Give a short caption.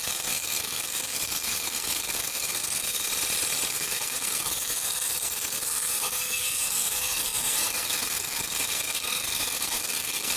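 Steady hiss with a few faint, even whines underneath.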